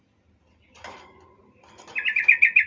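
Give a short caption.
Yellow-vented bulbul calling.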